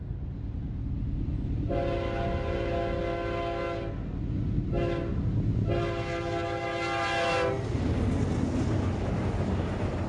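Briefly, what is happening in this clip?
A freight locomotive's air horn blows four blasts, long, long, short, long: the standard signal for a grade crossing.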